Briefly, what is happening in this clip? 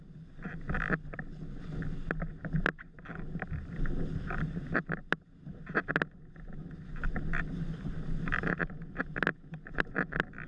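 Windsurf board planing fast over choppy water: steady rushing and spraying with many irregular short slaps and knocks as the board hits the chop, and wind buffeting the rig-mounted camera's microphone.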